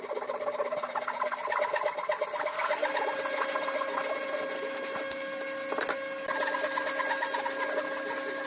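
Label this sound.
hand saw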